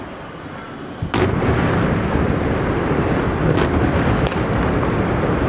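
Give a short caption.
Dynamite charges exploding on a hillside. First come a few scattered sharp cracks.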